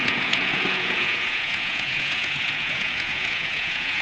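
Märklin model train running along the track, a steady rushing rolling noise with a few faint clicks.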